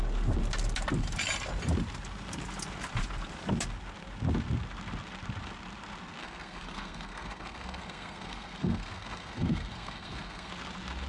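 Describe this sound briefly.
Rain pattering on a car with the low rumble of driving underneath, dotted with sharp drop taps.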